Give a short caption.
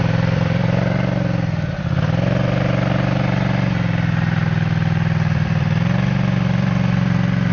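Garden tractor engine running steadily at high throttle.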